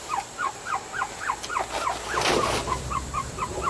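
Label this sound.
bird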